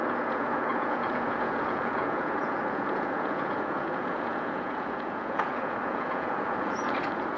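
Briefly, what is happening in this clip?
Steady road and engine noise inside a moving car, picked up by a dashcam, growing gradually quieter as the car slows in traffic.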